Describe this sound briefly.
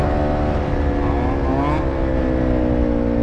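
Dirt bike engine running at a steady low speed, its pitch sagging slowly and picking up again, with wind rumbling on the helmet-camera microphone.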